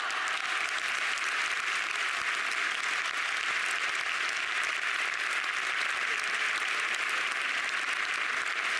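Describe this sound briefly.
A large outdoor crowd applauding steadily, the clapping taking over from the crowd's singing in the first moment.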